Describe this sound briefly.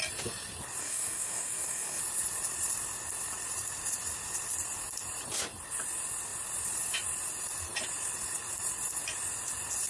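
LPG gas torch flame hissing steadily on an aluminum casting.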